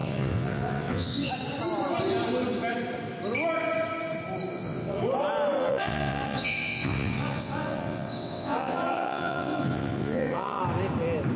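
Basketball game sounds in a large hall: a ball being dribbled on the hardwood floor, sneakers squeaking in short rising-and-falling chirps, and players' voices calling out. The squeaks come in clusters, most of all in the middle and later part.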